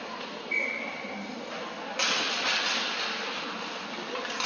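Ice hockey play on a rink: skates scraping on the ice, with a sudden hard hissing scrape a little over one and a half seconds in and a few sharp clacks near the end, over the low chatter of spectators.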